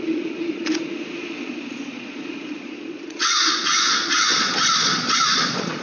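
Five harsh crow caws in quick succession, about two a second, starting a little past halfway, over a steady low hum.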